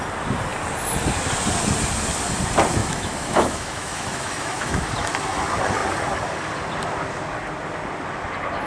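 News helicopter with a two-bladed main rotor flying past. It makes a steady rumble with a rapid low rotor beat, and two sharper thumps come about two and a half and three and a half seconds in.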